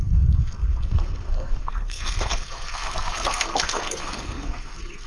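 Stream water running and splashing close to the microphone, with the splashing growing busier about two seconds in.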